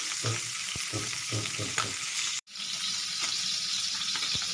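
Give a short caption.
Galunggong (round scad) frying in hot oil in a pan.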